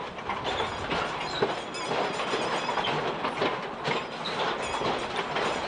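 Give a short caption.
Kiddie-ride fire engine rattling and clacking as it runs along, with children's voices in the background.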